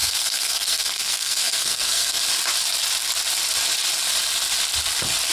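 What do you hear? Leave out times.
Boiled rice sizzling in hot oil in a nonstick pan: a faint, steady frying hiss with light crackles.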